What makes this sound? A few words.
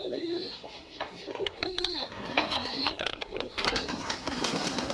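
pigeon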